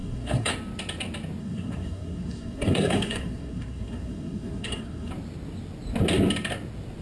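Kick-starting a 1978 Yamaha YZ250E's 250 cc two-stroke single: two hard kicks, each a short clattering burst about half a second long as the engine is spun over, and it does not catch. A lighter mechanical click comes about half a second in.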